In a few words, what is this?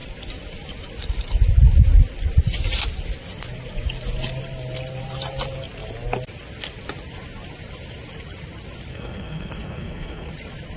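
insects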